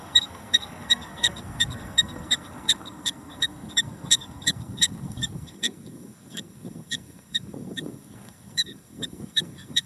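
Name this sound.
prairie dog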